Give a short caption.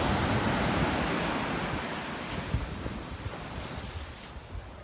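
Sea surf breaking and washing up a sandy beach.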